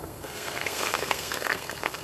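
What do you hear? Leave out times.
Padded paper mailer and a clear plastic bag rustling and crinkling as a package is opened by hand, with many small crackles.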